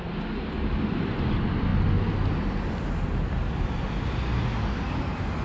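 Road traffic going by: a steady rumble of passing cars that swells about one and a half seconds in.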